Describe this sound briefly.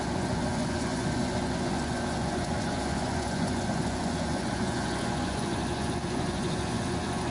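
Tractor engine running steadily while it drives a wheat straw cutter (bhusa machine) through stubble.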